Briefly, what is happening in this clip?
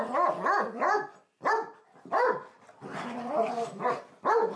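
Dogs play-barking while they roughhouse.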